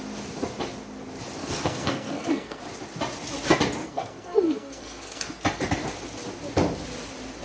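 Luggage being lifted and stacked on locker shelves: a series of sharp knocks and thumps, about six over several seconds, as a hard-shell suitcase and other bags are shifted into place.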